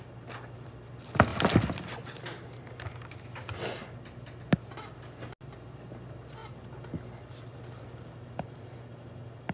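Scattered knocks and clicks over a steady low hum: a quick cluster of loud knocks about a second in, a short rustle a little later, then a few single sharp clicks.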